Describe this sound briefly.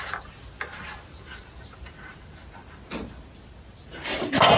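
A drill press boring holes through aluminum roof-rack tubing, heard as separate bursts of grinding and clatter with quiet gaps between.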